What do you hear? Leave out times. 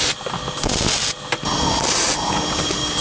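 Welder laying tack welds on steel suspension tabs.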